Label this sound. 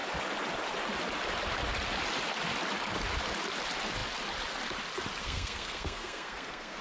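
stream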